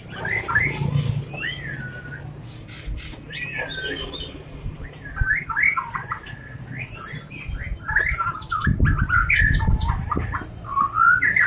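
White-rumped shama (murai batu) singing: a continuous run of varied whistled phrases that glide up and down, broken by short pauses, over a steady low hum. A few low thumps come about seven and a half to ten and a half seconds in.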